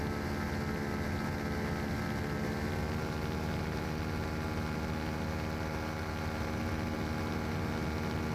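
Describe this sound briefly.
Propeller engine of a small aircraft running steadily in flight, heard on board with a low rumble of wind.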